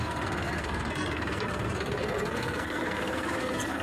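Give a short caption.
New Holland tractor's diesel engine running steadily, heard close from the driver's seat as the tractor drives.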